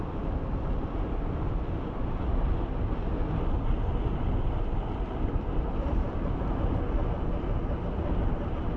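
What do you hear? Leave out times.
Steady wind rumble on the microphone of a moving e-bike, over the hiss of tyres on wet pavement.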